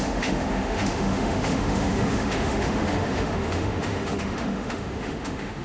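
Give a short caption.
Diesel freight locomotive passing close by, its engine running under the clatter of wheels on the rail joints.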